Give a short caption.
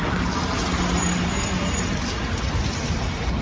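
Road traffic noise: a steady low rumble of passing vehicles.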